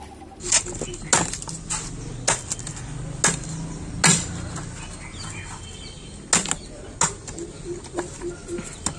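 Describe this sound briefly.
Machete chopping the husk of a tender green coconut.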